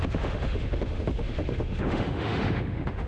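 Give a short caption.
Wind buffeting a helmet-camera microphone under an open parachute.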